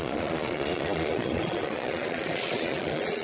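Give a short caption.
SEPTA Regional Rail electric multiple-unit commuter train passing close by at speed, its wheels rumbling on the rails with sharp intermittent clicks.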